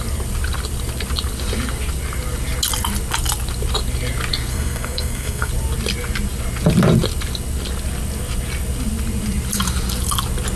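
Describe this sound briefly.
Close-miked chewing and mouth sounds of a person eating spicy noodles: scattered wet smacks and clicks.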